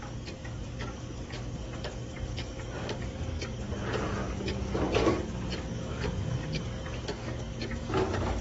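Antique Black Forest cuckoo clock ticking steadily and faintly, about two ticks a second from its pendulum escapement. A few short soft rustling noises come in around the middle and near the end.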